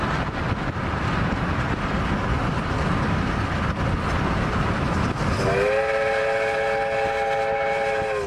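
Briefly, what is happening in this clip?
Steam locomotives running at speed with a steady rush of exhaust and rail noise and long whistle blasts of several tones at once.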